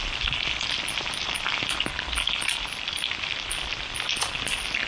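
Chicken breast, potatoes and eggs frying in a pan over a campfire, sizzling steadily with scattered small crackles while the food is turned in the pan.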